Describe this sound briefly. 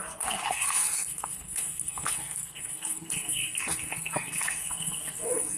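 Wet mud being squished, patted and pressed by hand: irregular wet slaps and squelches, packed around a bamboo frog trap.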